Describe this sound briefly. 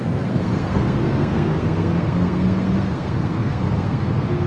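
Traffic on a busy city road.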